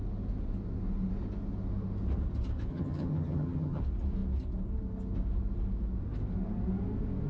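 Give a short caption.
Diesel engine of a John Deere knuckleboom log loader running steadily under load, heard from inside the cab, as the boom and grapple swing and load logs.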